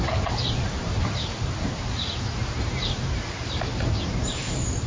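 Birds chirping in the background, short high chirps scattered through, with one higher whistled note about four and a half seconds in, over a steady low rumble.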